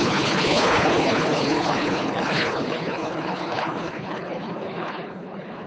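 Jet aircraft in flight: a loud, rushing engine noise that slowly fades, its high end dropping away toward the end.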